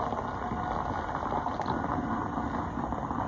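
A car rolling slowly over gravel: a steady crackling rustle of tyres on loose stones with faint scattered ticks.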